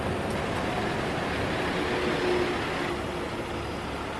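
Heavy tow truck's diesel engine running steadily, a continuous low rumble, while its boom holds and lifts a burnt trailer section; a faint steady tone rises out of the rumble about halfway through.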